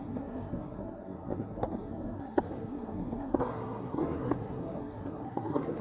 This year it was more firecrackers and bangers instead of fireworks rockets.